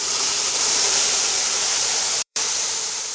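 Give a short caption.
Yogurt-marinated chicken tipped into hot oil in a large pot, sizzling loudly with a steady hiss as the wet marinade hits the oil.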